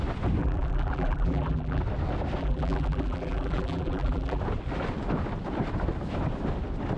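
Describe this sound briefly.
Wind buffeting an action camera's microphone while a windsurfer sails across the chop, with water rushing beneath the board. A loud, steady rumble that holds throughout.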